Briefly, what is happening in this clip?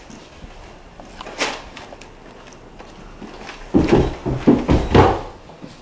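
Scattered knocks and bumps.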